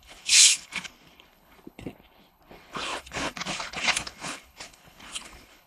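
Plastic bottle of carbonated Coca-Cola twisted open, the gas escaping in one short hiss about half a second in. Scattered rustling and scraping of handling follow from about three seconds in.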